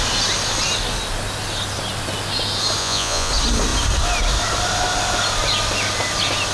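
Outdoor ambience: small birds chirping now and then over a steady low hum, with a low rumble swelling briefly about three and a half seconds in.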